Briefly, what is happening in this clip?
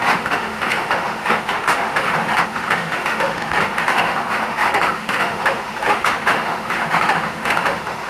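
Meccano ball-rolling machine running: table tennis balls clank and rattle down its metal ramps and rails in a continuous stream of quick light clicks and knocks, over a steady low hum.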